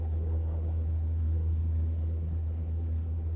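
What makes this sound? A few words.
turboprop aircraft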